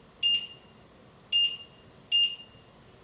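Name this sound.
hob beeps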